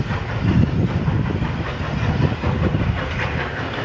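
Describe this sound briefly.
Steam locomotive chuffing as it hauls a train of coaches away, with the carriage wheels clicking over rail joints and a steady hiss of steam.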